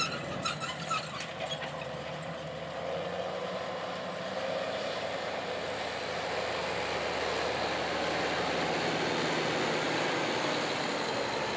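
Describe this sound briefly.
New Holland TG210 tractor's diesel engine running steadily under load while pulling a Great Plains Turbo Till tillage tool through the soil, growing louder and softer as it passes.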